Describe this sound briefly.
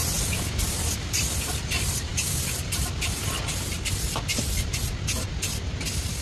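Aerosol spray-paint can spraying in many short hisses with brief breaks between them, coating a bicycle frame.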